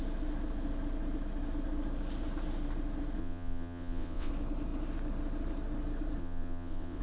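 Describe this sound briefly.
Mercedes-Benz Citaro G C2 articulated bus idling at a stop: a steady engine hum with a strong low tone.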